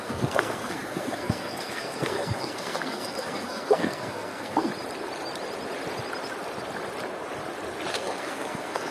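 River water lapping and gurgling around an inflatable boat drifting downstream, steady and low, with a few short splashes.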